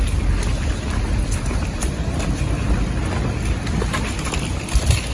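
Wind buffeting the microphone outdoors: a steady low rumble with an even hiss over it.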